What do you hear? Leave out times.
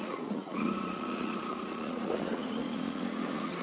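Small 100cc motorcycle engine running steadily at low speed.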